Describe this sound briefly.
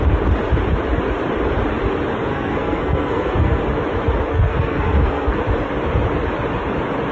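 Steady background hiss with irregular low rumbles from a handheld phone microphone being handled.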